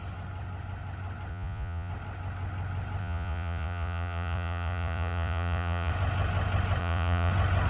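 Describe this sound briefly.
A school bus's diesel engine idling at the curb, growing slowly louder.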